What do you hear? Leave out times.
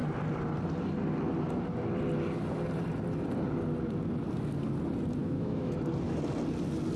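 High-performance powerboat engines running at speed as the boats pass, a steady loud drone.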